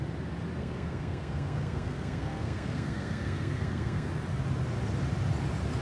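Steady city street traffic: a continuous low rumble of passing motor vehicles, with no single event standing out.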